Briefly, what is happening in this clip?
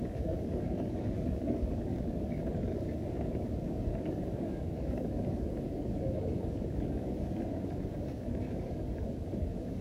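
Muffled, steady low rumble of an airport terminal hall heard while walking through it, with no distinct events standing out.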